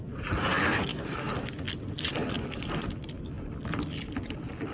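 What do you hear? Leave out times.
Brass 5-yen coins soaking in baking-soda water, stirred by hand: water swishing and coins shifting in the basin.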